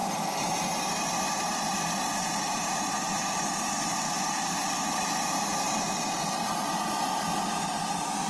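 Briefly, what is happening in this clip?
D-10 model steam engine driving a model paddle steamer, running steadily with a continuous rushing hiss.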